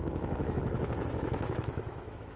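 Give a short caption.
Bell AH-1F Cobra helicopter in manoeuvring flight: its two-bladed main rotor beats steadily over the turbine, the tone sweeping up and down as it banks and turns.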